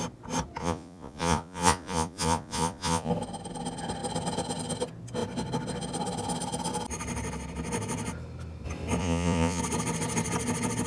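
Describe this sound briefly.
Hand filing.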